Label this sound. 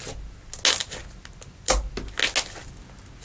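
slime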